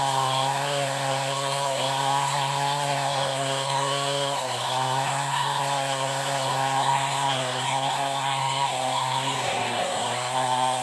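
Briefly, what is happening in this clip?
Large long-bar chainsaw cutting into the trunk of a mindi tree at full throttle, its pitch dipping briefly now and then as the bar bites.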